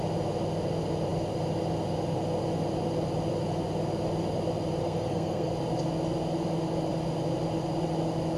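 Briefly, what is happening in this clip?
Proline microwave oven running: a steady hum of several low tones with its fan noise beneath.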